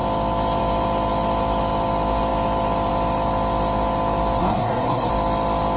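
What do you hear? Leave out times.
Nebulizer machine running with a steady hum, delivering a dose of citric acid fog through a face mask.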